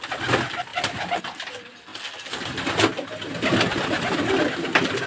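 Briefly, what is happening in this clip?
Domestic pigeons cooing in a small enclosed loft.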